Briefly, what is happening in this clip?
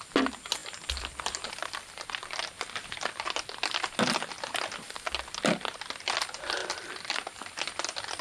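Close-up handling noises: irregular light clicks, ticks and crinkling.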